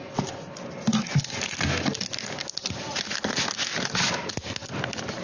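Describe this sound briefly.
Plastic and foil packaging of a protein-powder tub crinkling and rustling as it is handled.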